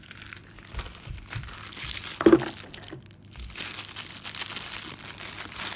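Plastic packaging of a pocket knife crinkling and rustling as it is handled and opened, with one sharp snap about two and a half seconds in.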